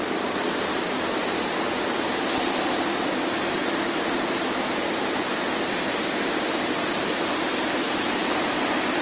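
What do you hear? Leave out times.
Steady loud rushing noise.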